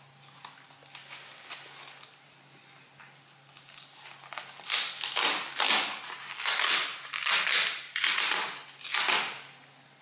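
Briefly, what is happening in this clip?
Flat cardboard packaging being handled and opened on a table.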